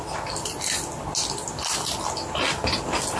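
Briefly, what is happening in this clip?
Close-miked eating sounds: chewing and biting food with a string of short, sharp crunchy clicks and wet mouth noises.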